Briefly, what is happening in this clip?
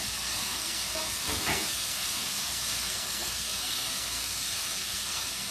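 A faint, steady hiss.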